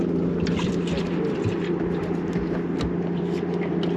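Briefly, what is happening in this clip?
A motor on the boat running steadily with a low hum and its overtones, broken by a few sharp knocks.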